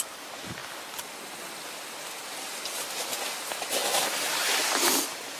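Small twig campfire burning under a pot of water: a steady hiss with a few sharp crackles, swelling louder for about a second near the end.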